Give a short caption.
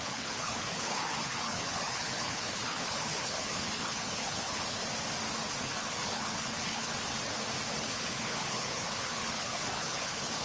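Steady rush of water falling from an overhead rain-curtain shower fixture and splashing into a pool.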